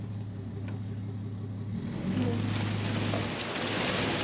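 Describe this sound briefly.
Dump trailer unloading.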